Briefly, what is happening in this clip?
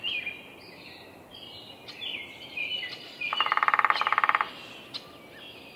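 Downy woodpecker drumming.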